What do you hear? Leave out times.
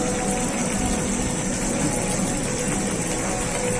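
Prawn gravy simmering in a kadai: a faint, steady bubbling hiss.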